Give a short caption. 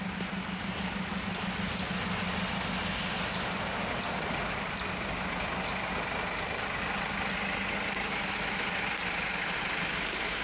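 Mercedes Sprinter van's engine idling steadily.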